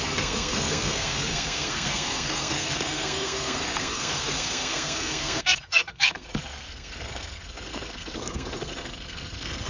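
Pressure washer wand spraying a steady jet of water onto a bare metal vehicle floor, a continuous hiss. About halfway through it stops abruptly, a few sharp knocks follow, and then quieter brush scrubbing on a soaped dashboard.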